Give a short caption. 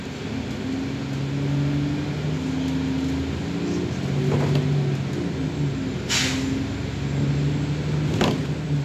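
An Alexander Dennis Enviro 400 double-decker bus driving along, heard from inside the cabin: its engine note swells and drops in steps as it pulls along, over steady road noise. A few sharp knocks or rattles come through.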